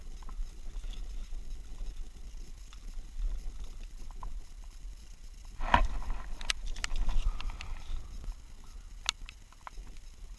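Scattered clicks and rustles of hands and a glove working a hook out of a small mackerel, louder twice around six and seven seconds in, over a steady low rumble.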